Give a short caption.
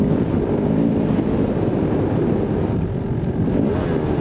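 1998 Kawasaki KX250 single-cylinder two-stroke motocross engine revving up and down under load while riding, its pitch rising and falling as the throttle is worked.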